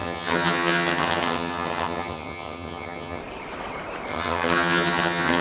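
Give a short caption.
Small surf waves breaking and washing up the sand at the water's edge.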